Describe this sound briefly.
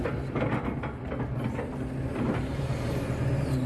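Kato HD512E crawler excavator's diesel engine running steadily under working load, heard from inside the cab, with the hydraulics driving the bucket along a mud embankment. A few short knocks sound over the engine.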